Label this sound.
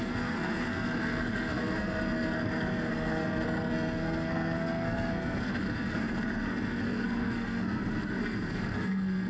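vehicle engine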